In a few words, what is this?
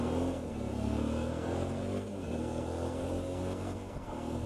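motorcycle engine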